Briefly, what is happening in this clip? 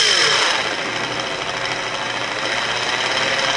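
Small DC electric motor spinning the pulleys, belt and fan of a 1:6 scale 426 Hemi model engine.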